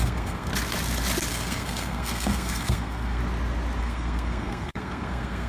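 Handling noise from unpacking: a few light clicks and knocks with some rustling as items are set down on a tabletop, over a steady low hum.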